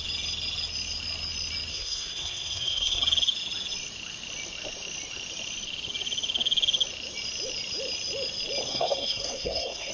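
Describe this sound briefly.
Night insects chirping in evenly repeating phrases.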